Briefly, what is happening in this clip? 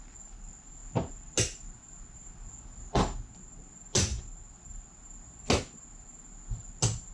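Casino chips clicking against each other as they are picked up, stacked and set down on a craps table layout: a dozen or so sharp, irregular clicks, some in quick pairs.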